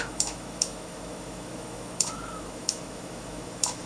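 Sparse light clicks, about six in four seconds at uneven spacing, from a stylus tapping a touchscreen as handwriting is entered, over a steady low electrical hum.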